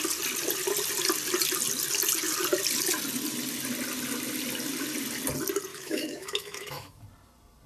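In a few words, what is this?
running water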